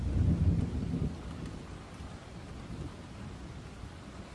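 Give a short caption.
Steady rain falling.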